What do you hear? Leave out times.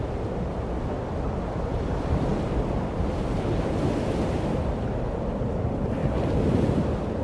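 Ocean waves breaking and washing, with wind buffeting the microphone.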